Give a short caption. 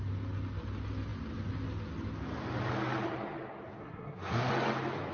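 Monster truck engine running with a steady low drone.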